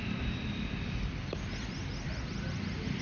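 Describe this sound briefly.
Open-air ambience at a cricket ground: a steady low rumble with rapid high chirping throughout and a few sharp clicks.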